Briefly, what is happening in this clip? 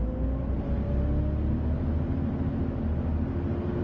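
Volvo B7TL bus heard from inside on the upper deck: the engine runs with a loud, vacuum-cleaner-like 'hoover' whine from its cooling fan.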